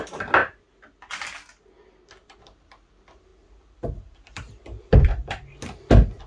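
Brass cartridge cases and bullets clicking as they are handled and set into a reloading press. About two-thirds of the way in come a few heavier knocks as the press handle is worked to seat a bullet in a 6.5 Creedmoor case.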